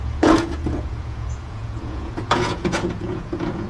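Hard objects being handled and set down, with metallic clinks and knocks: one sharp knock about half a second in, then a cluster of clinks and knocks around the three-second mark.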